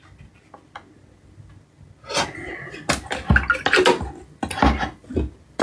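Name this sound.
paintbrush and palette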